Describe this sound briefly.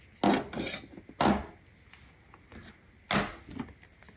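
Metal pocket tools and key-keeper clip hardware being handled.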